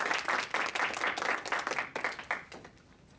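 Audience applauding, the clapping thinning out and dying away about two and a half seconds in.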